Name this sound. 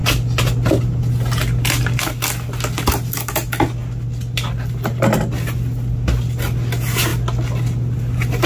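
cardboard box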